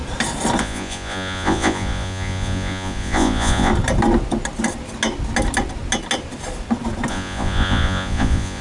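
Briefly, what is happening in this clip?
A hand wrench working a bolt on an aluminium cart frame: irregular metal clicks and clanks that come in clusters, with low rumbling knocks from handling.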